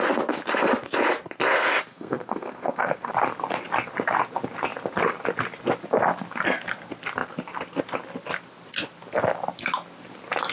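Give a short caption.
Close-miked eating of thick noodles in a cream sauce.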